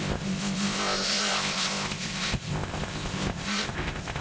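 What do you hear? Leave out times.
Multirotor drone's electric motors and propellers humming steadily, with wind noise on the microphone.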